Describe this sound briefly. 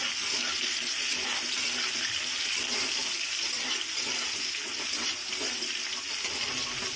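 Potato chunks and sliced onions sizzling in hot oil in a steel kadai, stirred with a flat spatula that scrapes and clicks against the pan.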